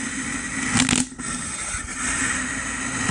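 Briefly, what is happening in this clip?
Slotted metal spatula slicing through a dome of packed kinetic sand, with crunchy crackles as the layers break.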